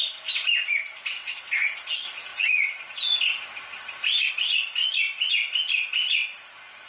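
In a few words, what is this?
myna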